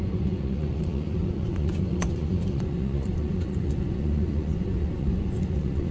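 Passenger jet heard from inside the cabin while taxiing: a steady low rumble of the engines and rolling gear, with a steady hum running through it.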